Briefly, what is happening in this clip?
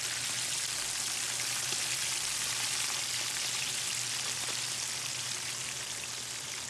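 Whole fish frying in a pan of hot oil.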